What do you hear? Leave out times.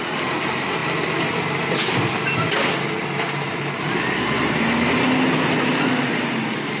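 Side-loading garbage truck running.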